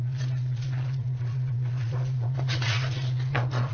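Pages of a hardcover picture book being turned and handled, a papery rustling with a few small clicks, busiest about two and a half seconds in. A steady low hum runs underneath.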